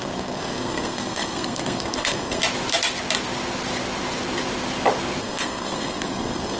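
Sparse, light clicks and taps of metal parts being handled as a star nut installer is worked down threaded rod in a bicycle fork's steerer tube: a cluster of about six between one and three seconds in, then two more a couple of seconds later.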